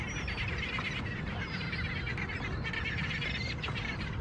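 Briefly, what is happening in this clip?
A flock of seabirds calling over open water: a busy chatter of short, high chirping calls that keeps up throughout, over a steady low background of wind and water noise.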